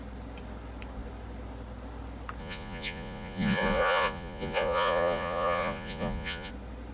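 Metal ladle serving soup into plastic deli containers: a sharp clink a little past halfway, then a couple of seconds of soft liquid and clattering sounds with a brief ringing tone.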